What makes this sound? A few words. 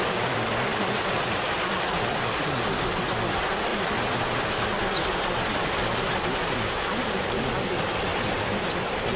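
ocean waves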